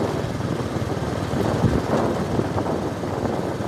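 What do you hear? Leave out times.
Motorbike engine running steadily at cruising speed, with repeated gusts of wind noise buffeting the microphone.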